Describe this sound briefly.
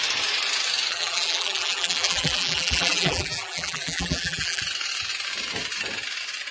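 Corded angle grinder running steadily and grinding down a dented spot on a router's base plate, so that this reference surface sits flat.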